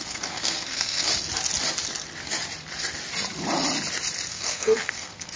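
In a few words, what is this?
dog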